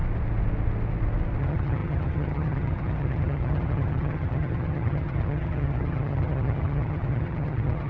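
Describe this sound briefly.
Steady, dense low rumble with a deep hum, a sound-design drone.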